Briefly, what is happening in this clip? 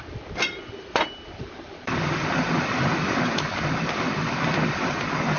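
A few light metal clicks.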